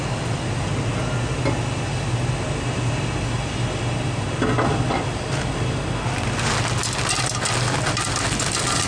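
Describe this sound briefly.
A nonstick frying pan clinks against the gas stove grate a few times, over a steady low hum.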